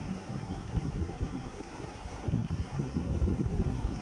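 Low, unsteady rumble of air buffeting the microphone, with no speech over it.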